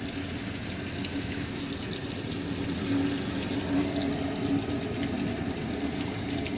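Heavy monsoon rain falling steadily, heard faintly, with scattered ticks of single drops striking close by.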